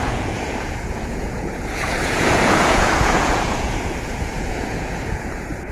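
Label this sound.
ocean waves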